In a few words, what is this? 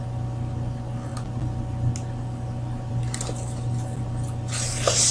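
book page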